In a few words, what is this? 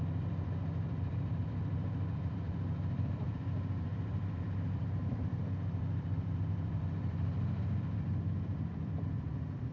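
bus engine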